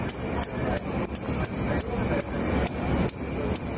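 A rapid series of sharp thumps, about three a second, over a steady noisy background.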